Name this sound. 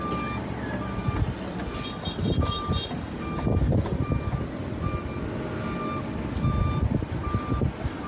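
reversing alarm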